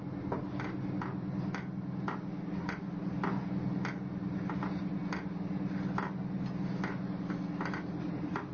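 Wooden spatula stirring thickening milk in a metal kadai, knocking and scraping against the pan about twice a second over a steady low hum.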